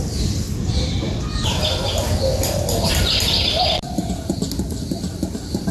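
Egg whites being beaten by hand with a wire whisk in a bowl, a soft rhythmic clatter that grows louder near the end, with birds chirping in the background.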